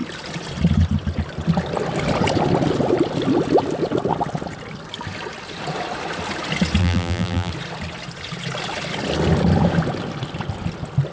loading... - thorne bay lake outlet
Thorne Bay outflow of Lake Pupuke, lake water flowing into inter-tidal zone
Auckland, New Zealand / Aotearoa, 20 August